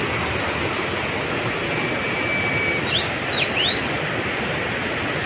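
Steady rushing of a mountain stream flowing over rocks. A bird chirps a few times in quick succession a little past halfway.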